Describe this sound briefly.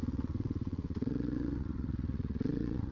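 Dirt bike engine heard from on board while the bike is ridden over a muddy track, the revs rising and falling with the throttle.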